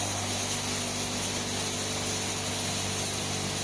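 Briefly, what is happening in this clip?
Touchless automatic car wash running: a high-pressure pump's steady hum with water mist hissing onto the car body.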